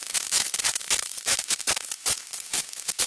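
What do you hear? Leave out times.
Irregular, fast sharp clicks and light taps of the aluminium hinge jamb and its screws being handled on a storm door.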